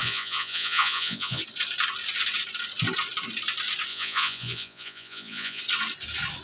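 Steady hiss of a pot of vegetable soup heating on a gas stove, with a ladle stirring the liquid in the aluminium pot and a few soft knocks.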